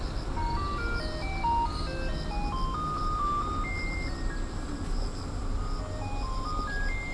大武鄉民生街, Taitung County - On the river bank
Construction sound, Bird sound, On the river bank, Train passing, Dog barking, Garbage truck arrives, traffic sound
Binaural recordings, Sony PCM D100+ Soundman OKM II
Taitung County, Taiwan